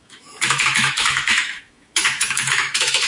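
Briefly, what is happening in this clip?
Typing on a computer keyboard.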